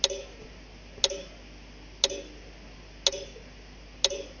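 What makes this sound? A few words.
timer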